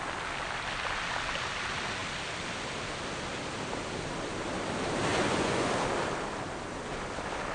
Jizazalay, Ponso no Tao - Small fishing port
Waves and tides, Small fishing port
Zoom H6 + Rode NT4